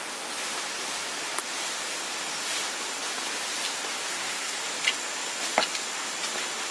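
Steady rain falling: an even hiss, with a few sharp ticks of drops.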